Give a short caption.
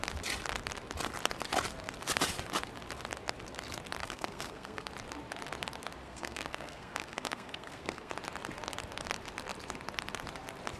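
Steady rain falling, a dense patter of many small drops hitting wet surfaces.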